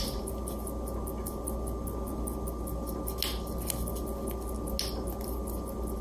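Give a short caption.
A few sharp, small metallic clicks.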